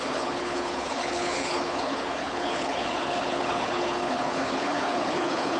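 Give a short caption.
115 series 300-subseries electric multiple unit pulling away from a platform: its motors and wheels run steadily, getting louder as it picks up speed.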